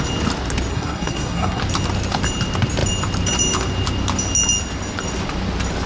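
Hooves of riding mules clip-clopping on a paved stone trail as they pass close by, with a high ringing note for a couple of seconds in the middle.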